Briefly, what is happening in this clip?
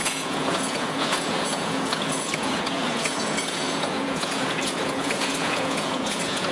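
Pave Huron 8 automated wire-bending machine working 8 mm galvanised wire: a steady machine hum with frequent sharp metallic clicks and clanks as the head grips and bends the wire.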